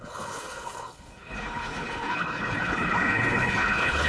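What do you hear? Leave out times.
Police car sirens wailing and growing louder as the cars approach.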